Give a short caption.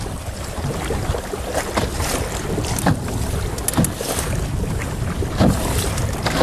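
Choppy lake water slapping against the hull of a moving aluminum canoe.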